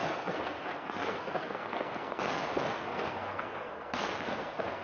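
Aerial fireworks display: shells bursting over a continuous dense crackle, with sharp bangs right at the start, about two and a half seconds in, and a little after four seconds.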